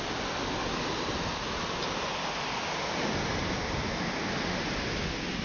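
Mountain river rushing through boulder rapids: a loud, steady rush of whitewater.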